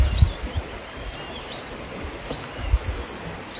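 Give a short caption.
Outdoor ambience: short bird chirps come and go over a steady high insect drone, with irregular low rumbles on the microphone.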